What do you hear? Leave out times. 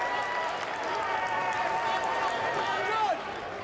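Arena crowd noise after a boxing decision: many voices shouting and cheering at once.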